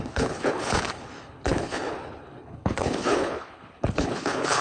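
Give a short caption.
36-shot 'All Fire No Ice' firework cake firing: a string of sharp launch thumps and aerial shell bursts at irregular intervals, each dying away in a fading tail.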